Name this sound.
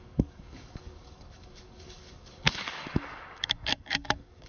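rifle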